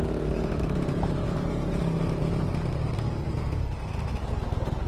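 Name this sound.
motorcycle engine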